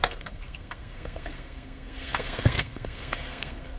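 Near quiet inside a pickup truck's cab: a few faint clicks early on, then a soft thump and rustle around the middle, as the driver handles the controls before the engine is started.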